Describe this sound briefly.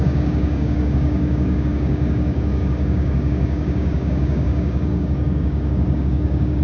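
Steady engine and road noise of a vehicle being driven.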